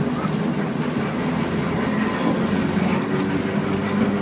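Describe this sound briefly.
Glasgow single-deck electric tram running along its track: wheels rattling on the rails.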